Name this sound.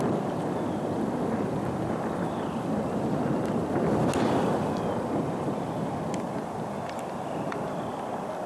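golf club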